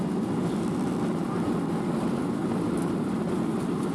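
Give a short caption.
Jet airliner engines and airflow heard from inside the cabin while the plane taxis: a steady, even rumbling hum that neither rises nor falls.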